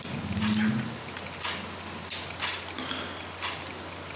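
Small plastic toy parts of a Kinder Surprise Beyblade handled in the fingers: faint scattered clicks and ticks as the pieces are turned and pressed together.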